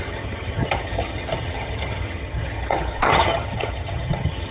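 Kitchen knife cutting green grapes on a wooden cutting board: a few sparse, faint taps of the blade on the board, with a sharper knock about three seconds in.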